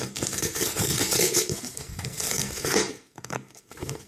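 Cardboard parcel being worked open by hand: scraping, crackling and tearing of cardboard and packing with many short clicks. About three seconds in it goes much quieter, leaving only a few faint clicks.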